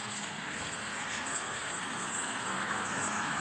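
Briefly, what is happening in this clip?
A large flock of songbirds perched in trees calling all at once, a dense unbroken din of many overlapping short calls.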